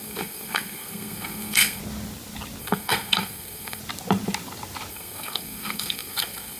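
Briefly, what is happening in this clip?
Hands and a small screwdriver working on the plastic case of an Elsys Satmax HD satellite receiver: scattered light clicks and knocks.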